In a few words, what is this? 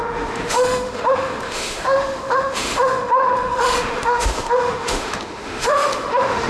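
dog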